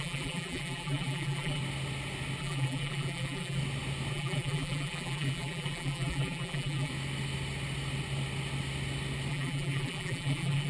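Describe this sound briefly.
Robinson R44 Raven II helicopter in cruise flight, heard inside the cabin: the engine and rotors make a steady drone with a deep hum and a thin high whine over it, unchanging throughout.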